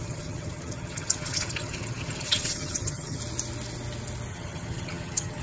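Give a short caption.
Breaded mozzarella sticks frying in shallow oil in a pan.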